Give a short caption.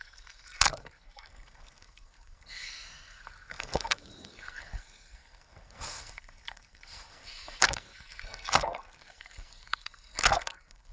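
Seawater sloshing and splashing against a camera floating half-submerged at the surface.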